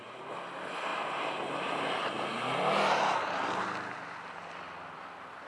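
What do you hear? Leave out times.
A car drives past close by on packed snow.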